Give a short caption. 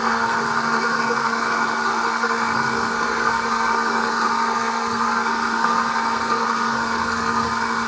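Electric oil extractor pump running steadily, a constant motor hum with a whir, sucking the old engine oil up out of the engine through a tube.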